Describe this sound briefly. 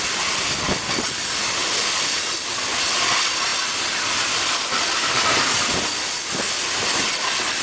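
Freight train's coal hopper cars rolling past close by: a steady rush of steel wheels on rail, with occasional knocks from the wheels and a faint high squeal at times.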